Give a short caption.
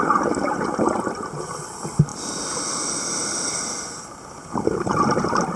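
Scuba diver breathing through a regulator underwater.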